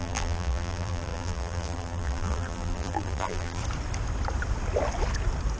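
A kayak being paddled on calm water: small splashes and drips from the paddle blades, with scattered light clicks and knocks, over a steady low rumble.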